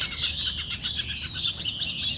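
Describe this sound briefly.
A small caged songbird singing repeated high, rapid twittering phrases.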